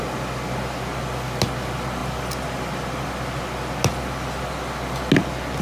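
Small electrical parts (a power plug, its cable, a screwdriver and a relay timer module) handled on a rubber work mat: three short clicks and knocks, the loudest a double knock near the end, over a steady low hiss.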